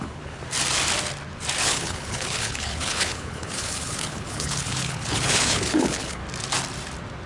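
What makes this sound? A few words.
plastic bag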